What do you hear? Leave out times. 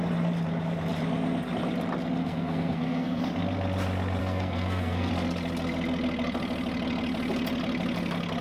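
Forklift engine running steadily under load while lifting a rolled-up tank track.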